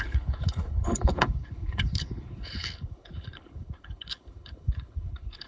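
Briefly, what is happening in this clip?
Scattered small clicks and clinks of spotlight mounting hardware (bracket, bolt, nut) being handled, over an uneven low rumble.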